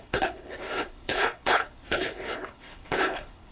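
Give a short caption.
A spoon clinking and scraping against a bowl in quick short strokes as the vegetable and cream of chicken soup mixture is scraped into the soup pot.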